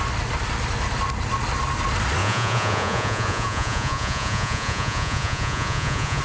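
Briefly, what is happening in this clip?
1983 GMC Jimmy K5's 305 cubic-inch V8 idling steadily.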